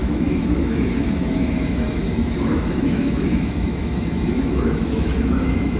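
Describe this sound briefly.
London Underground S7 stock train running at speed, heard from inside the carriage: a steady rumble of wheels on rail.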